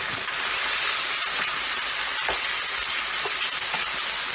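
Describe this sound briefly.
Chicken pieces, onion and capsicum in chili sauce sizzling in a nonstick frying pan over high heat, stirred with a wooden spatula. A steady hiss with a few light knocks of the spatula against the pan.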